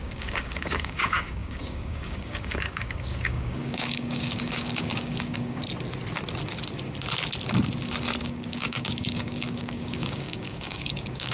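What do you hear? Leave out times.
Plastic bubble wrap crinkling and crackling as it is handled and pulled at by hand.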